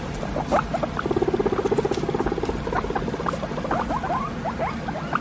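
Guinea pigs squeaking with many short rising notes, with a low, rapidly pulsing purr-like rumble running for about a second and a half from shortly after a second in.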